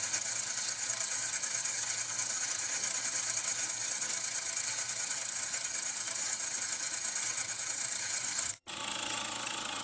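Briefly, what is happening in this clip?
Toy live-steam engine with a single oscillating brass cylinder running fast: a steady hiss of steam with a rapid mechanical rattle.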